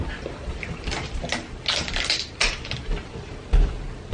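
Plastic water bottle picked up and its screw cap twisted off: a quick run of crackling plastic clicks. Near the end come two low thumps as water is gulped from the bottle.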